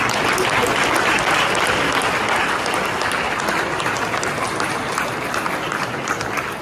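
A large audience clapping, a dense crackle of many hands that thins out near the end.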